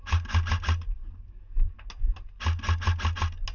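An AK-style airsoft rifle firing two short full-auto bursts of rapid, evenly spaced shots, the first just after the start and the second about halfway through, with a few single sharp clicks between them.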